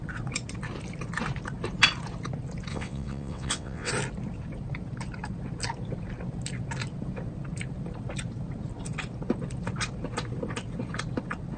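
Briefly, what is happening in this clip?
Close-up eating sounds of egg noodles in broth: slurping and chewing, with many short, sharp clicks and smacks, over a steady low hum.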